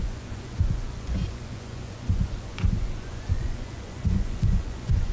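Typing on a computer keyboard, heard mostly as about ten dull, low thumps at an uneven pace, a few with a short sharp click.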